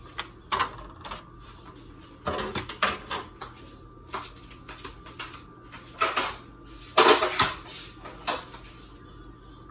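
Kitchen clatter: things being moved about and set down on a counter, a handful of separate knocks and clunks with the loudest about seven seconds in, over a faint steady hum.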